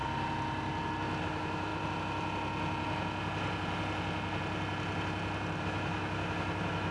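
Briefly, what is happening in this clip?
Engine of a truck-mounted core drilling rig running steadily, a constant hum with steady whining tones, as it powers the rig's hydraulics while the drill mast is raised.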